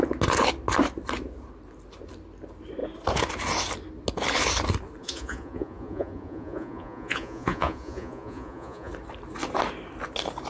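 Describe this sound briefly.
Ayilo (edible clay) paste and crumbs being eaten close to the microphone: bursts of crisp crunching and chewing, with a plastic spoon scraping and stirring through the paste in a plastic tub. The crunching comes in several clusters separated by short quiet stretches.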